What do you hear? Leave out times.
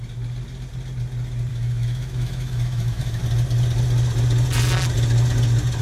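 1966 Ford Mustang's V8 engine running at low speed as the car rolls up, a steady low hum that grows louder as it nears.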